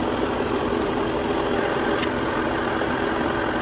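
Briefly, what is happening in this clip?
Benchtop drill press motor running steadily at about 2200 RPM while a number 3 machinist bit drills holes in a phenolic router insert plate. Three short spells of higher-pitched cutting noise come as the bit goes into the plate.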